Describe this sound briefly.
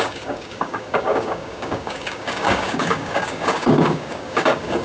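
Handle bail of a Hoover Junior 1346A vacuum cleaner being worked back into the machine's body: irregular knocks, clicks and scrapes, a few with a short ringing.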